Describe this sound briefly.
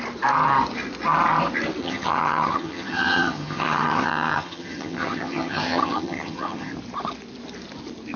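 A flock of domestic geese honking.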